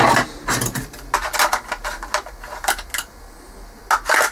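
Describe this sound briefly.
Plastic clicks and knocks from the WLtoys L969's pistol-grip remote control being handled as AA batteries are fitted into its battery compartment: irregular sharp clicks with short pauses between.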